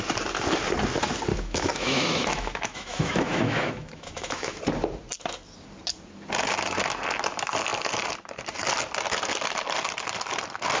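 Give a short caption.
Bubble wrap and a plastic anti-static bag crinkling and rustling as a graphics card is unwrapped by hand, in irregular spurts with short pauses.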